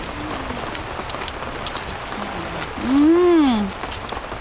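Steady hiss of rain with scattered light clicks. About three seconds in, a woman's drawn-out voiced sound rises and falls in pitch for under a second.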